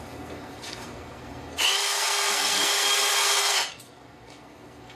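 Cordless drill running at speed for about two seconds with a steady high whine, starting and stopping abruptly. It is spinning the input shaft of a Tuff Torq K46 hydrostatic transaxle with the push-release bypass disengaging the drive.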